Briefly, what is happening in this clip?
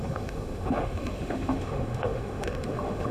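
Underwater sound picked up through a camera's housing: a muffled low rumble of water with scattered sharp clicks.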